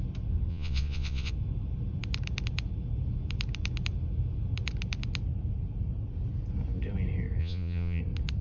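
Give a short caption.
Keypad buttons of a Baofeng UV-5R handheld radio clicked in quick runs of two to four presses, again and again, as memory channels are stepped through and deleted one by one. A steady low rumble runs underneath.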